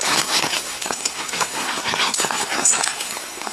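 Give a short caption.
Puppy digging in bedding: its paws scratch at blankets in a quick, irregular run of scrapes.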